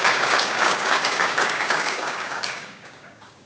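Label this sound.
applause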